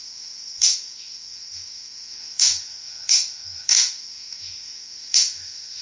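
Five sharp pops and cracks at irregular intervals from maize cobs roasting over glowing charcoal, over a steady high-pitched trill of crickets.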